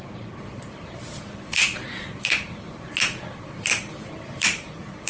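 A run of sharp finger snaps in a steady beat, about one every 0.7 seconds, starting about two seconds in and ending with a quick double snap.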